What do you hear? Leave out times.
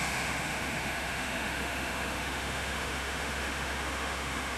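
Tow truck engine running steadily while its winch cable pulls a car out of a ditch.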